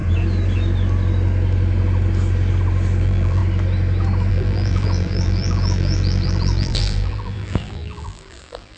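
A steady low engine drone that stops about seven seconds in, with small birds chirping over it and a quick run of chirps shortly before the drone ends.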